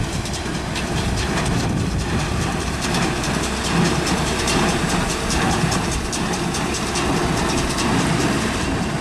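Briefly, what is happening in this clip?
John Deere 6300 tractor's diesel engine running steadily under load while it drives a John Deere 328 small square baler, whose plunger and pickup clatter continuously as hay is baled.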